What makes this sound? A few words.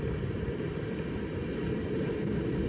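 wind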